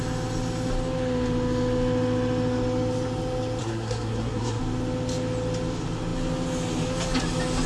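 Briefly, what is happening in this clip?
Caterpillar 432F2 backhoe loader's diesel engine running under load with a steady hydraulic whine as the backhoe boom is swung and lifted, heard from inside the cab.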